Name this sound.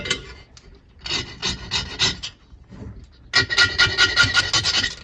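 file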